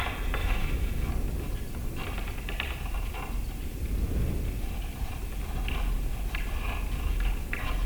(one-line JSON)
{"title": "Metal Flagpole in a High Wind, Southwold, Suffolk, UK - Flagpole", "date": "2019-05-30 00:03:00", "description": "At midnight a strong wind is blowing from the left and I attach a single piezo contact mic to the tall metal pole.\nMixPre 3 with 2 x Sennheiser MKH 8020s in a windscreen wrapped with woolen scarves and 1 x inexpensive piezo contact element.", "latitude": "52.33", "longitude": "1.68", "altitude": "4", "timezone": "Europe/London"}